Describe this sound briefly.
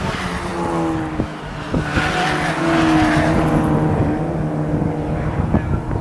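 Several Ford Fiesta race cars' engines at racing speed through a corner, their notes rising and falling with the throttle.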